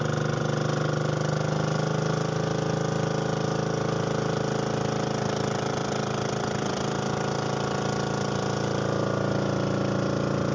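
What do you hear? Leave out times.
Small boat's engine running steadily at cruising speed, under way on the water.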